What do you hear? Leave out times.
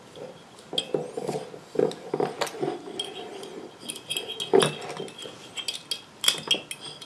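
Small metal hardware and hand tools clinking and scraping as a bolt is worked into a snow plow light's mount: irregular light taps and clicks.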